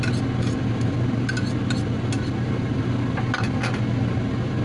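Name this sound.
cooking pot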